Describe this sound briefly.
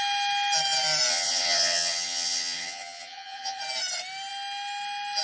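Milwaukee cordless rotary tool with a small cut-off wheel cutting slits into a chainsaw's metal muffler plate.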